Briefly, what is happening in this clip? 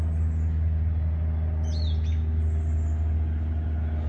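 Steady low mechanical hum.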